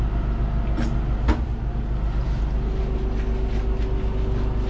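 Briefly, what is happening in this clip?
An engine running at a steady idle, giving a constant low drone.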